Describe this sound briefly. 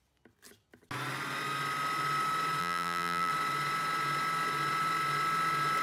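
Electric stand mixer switched on after a few faint clicks, its motor whining steadily as the whisk beats batter.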